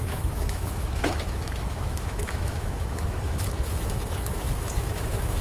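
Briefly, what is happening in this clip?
Bicycle ride heard from the bike's camera: a steady low rumble of wind and tyres.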